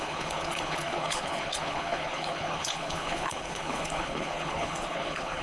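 Close-up wet chewing and smacking while eating a sticky, gelatinous braised deboned pig's trotter, with many short sticky clicks scattered through, over a steady low background hum.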